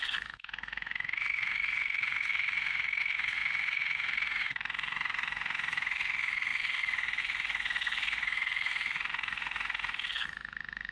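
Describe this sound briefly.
Domestic canary singing.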